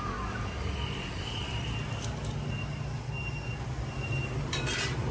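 Steady rumble of road traffic, with a brief clatter near the end.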